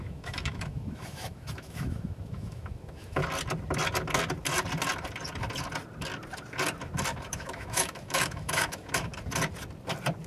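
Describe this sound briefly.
Ratchet wrench clicking in rapid runs, with pauses between, as 10 mm bolts holding a car door's side airbag module are loosened.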